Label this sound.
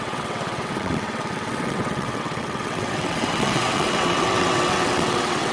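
scooter engine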